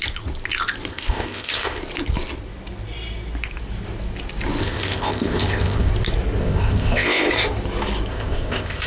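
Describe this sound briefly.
Close-up chewing and wet mouth clicks of a person eating mutton curry and rice by hand.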